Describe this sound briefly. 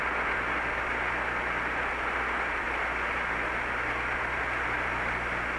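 Steady hiss of an open Apollo 11 air-to-ground radio channel, with a low hum underneath and a few faint clicks.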